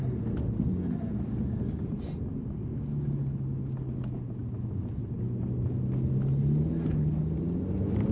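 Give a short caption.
Audi A4's TFSI turbocharged four-cylinder engine and exhaust, fitted with a high-flow catalytic converter and 3-inch downpipe, heard from inside the cabin with the windows up while driving. The engine pitch rises and falls several times.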